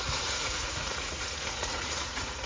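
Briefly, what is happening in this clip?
Bulgur and diced vegetables sizzling in a nonstick frying pan as a wooden spoon stirs them, with several sharp knocks and scrapes of the spoon against the pan.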